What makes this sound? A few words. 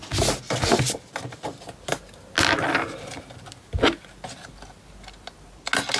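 stapler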